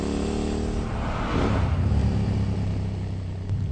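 Motorbike engine running, its pitch falling slightly over the first second, then settling into a steady low rumble.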